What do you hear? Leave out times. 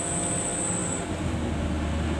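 Steady drone of a car's engine and tyres heard inside the cabin while driving, with a thin high-pitched whine that comes and goes throughout.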